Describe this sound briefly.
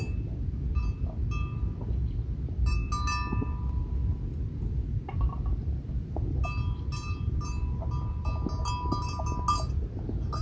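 A livestock bell on a grazing water buffalo clinks in irregular clusters, the same few ringing notes struck over and over, with a steady low rumble underneath.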